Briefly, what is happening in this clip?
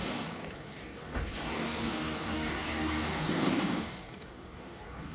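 Cordless electric ratchet running in three bursts as it drives the fasteners at the wheel arch.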